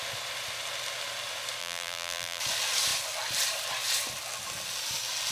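Meat searing in oil in a frying pan over high heat, sizzling steadily. From about two and a half seconds in, a wooden spoon stirs the pieces, and the sizzle swells with each stroke, about twice a second.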